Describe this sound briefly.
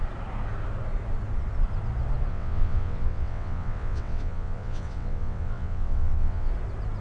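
Tecnam P2002-JF light aircraft's Rotax 912 four-cylinder engine on approach to land, a steady low drone. Wind is buffeting the microphone.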